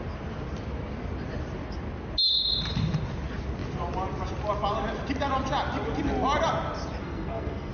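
One short, sharp blast of a referee's whistle about two seconds in, the signal that starts the wrestling from the referee's position. After it, voices shout in a large gym.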